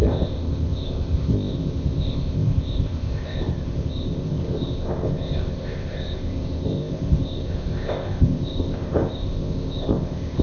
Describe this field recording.
New Year 2022. EM 172's on a Jecklin Disc via SLC-1 to Zoom H2n